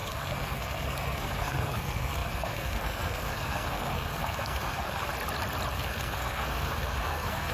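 Creek water flowing steadily over a streambed, a constant rushing.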